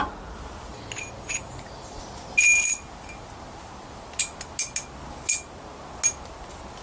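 Machined steel and brass parts clinking together as they are handled and fitted, each knock followed by a short, bell-like metallic ring; the loudest knocks come about 2.5 s in and near the end.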